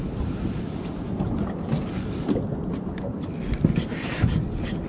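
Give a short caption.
Steady low rumble of a small boat at sea, with scattered light knocks and clicks.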